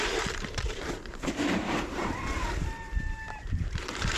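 Granular fertilizer poured from a cut-off plastic jug into a plastic-bottle dispenser: a hissing rattle of granules at the start and again near the end, with light knocks of plastic in between.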